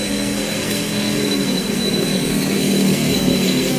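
A vehicle engine running nearby: a steady low hum, with a thin, steady high-pitched whine above it.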